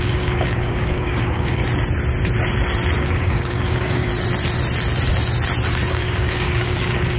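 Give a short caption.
Gopchang (coiled intestines) sizzling steadily in a hot frying pan, with metal tongs stirring and scraping in the pan.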